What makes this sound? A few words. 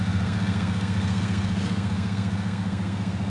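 bus engine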